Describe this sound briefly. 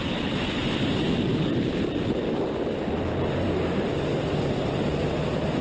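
Freefall wind rushing hard over a helmet-mounted camera's microphone during a skydive.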